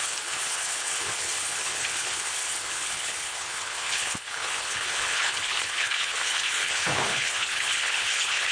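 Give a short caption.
Food sizzling steadily in a hot frying pan as the makhlama cooks, with occasional knocks as it is stirred.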